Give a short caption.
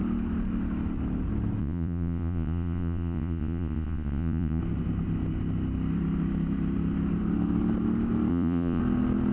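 Motorcycle engine running at riding speed.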